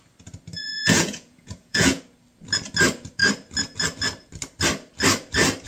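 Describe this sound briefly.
Cordless drill boring a shallow hole into the wooden rim of a box.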